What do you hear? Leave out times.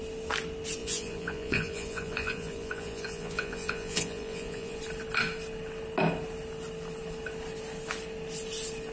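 Wooden rolling pin rolling roti dough on a stone countertop.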